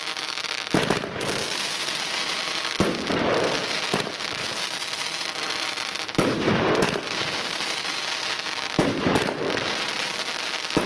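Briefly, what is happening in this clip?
20-shot fireworks battery firing.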